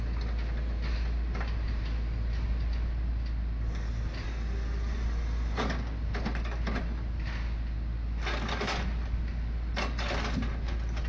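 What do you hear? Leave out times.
Excavator's diesel engine running steadily as its log grapple works.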